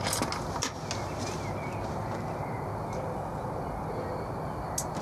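FX Dreamline pre-charged air rifle being readied and fired: a few light clicks, then one sharp report a little under a second in, over a steady outdoor background.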